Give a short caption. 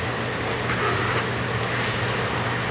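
Steady low hum and hiss of courtroom room tone picked up by the open courtroom microphones, with a few faint clicks and rustles.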